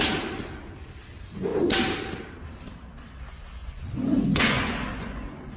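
A long whip cracked three times, about two to three seconds apart: each a sharp crack set in a duller, lower thud of sound.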